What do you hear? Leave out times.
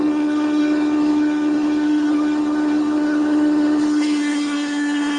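Table-mounted router running at a steady high whine while a door panel is fed past a rabbeting bit.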